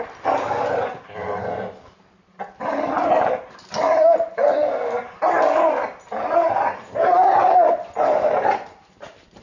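Two dogs, a Vizsla and a black dog, play-fighting and growling in repeated loud snarling bursts about a second apart, with a short break about two seconds in.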